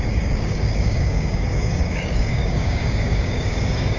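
Steady outdoor background hiss with a low rumble underneath, and a faint short chirp about one and a half seconds in.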